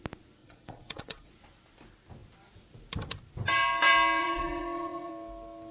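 A few sharp clicks, some in quick threes like a mechanism or latch. Then, a little past halfway, a bell is struck, with a second strike right after, and rings on, fading slowly.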